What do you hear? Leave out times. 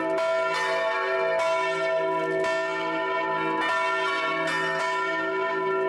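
Several large bronze church bells swinging and ringing together at close range in the belfry. The clapper strikes come thick and overlapping, over a steady hum of sustained bell tones.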